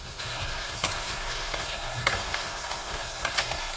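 Stink bean seeds and chopped garlic frying gently in a stainless steel kadai over medium-low heat, a steady sizzle as their moisture cooks off. A few sharp clicks come through, and a metal slotted spoon stirs the seeds near the end.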